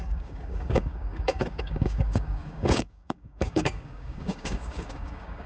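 Irregular sharp clicks and knocks of hard parts being handled at a bus's steering column and ignition wiring, over a low rumble.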